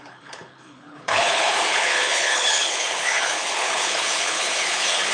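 Sliding compound mitre saw cutting through a board: a steady, loud whine and hiss of the blade in the wood that starts abruptly about a second in, after a quiet stretch with a few faint ticks.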